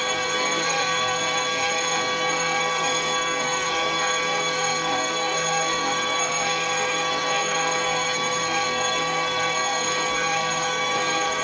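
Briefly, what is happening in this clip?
Eurocopter EC135 twin-turbine helicopter in flight, heard from inside the cockpit: a steady turbine and drive-train whine made of many held tones over a hiss, unchanging throughout.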